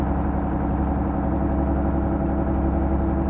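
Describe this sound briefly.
Engine of a wooden passenger boat running steadily under way, an even mechanical note that holds without change.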